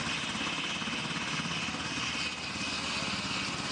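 Black Hawk helicopter running on the ground with rotors turning: a steady, fast, even rotor chop under a high turbine whine.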